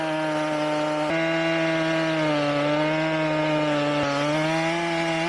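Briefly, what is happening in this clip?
Stihl chainsaw mounted on a sawmill carriage, running at high revs while it rips lengthwise through a log, its pitch wavering slightly as the chain takes the load.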